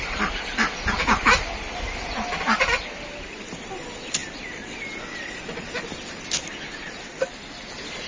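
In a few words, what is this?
farm animal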